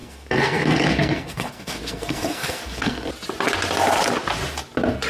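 Cardboard shipping box being opened, its flaps scraping and thumping, then plastic-wrapped ration pouches rustling and crinkling as they are handled. It starts suddenly about half a second in.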